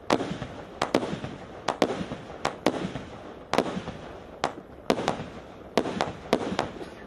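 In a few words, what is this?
firework cake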